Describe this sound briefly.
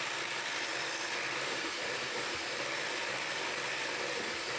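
Electric hand mixer running steadily, its beaters whisking a thick mix of Greek yoghurt and condensed milk in a glass bowl.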